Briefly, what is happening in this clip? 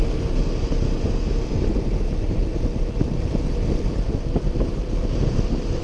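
Motorcycle riding along at road speed: the engine runs steadily under heavy wind rush over the bike-mounted camera's microphone.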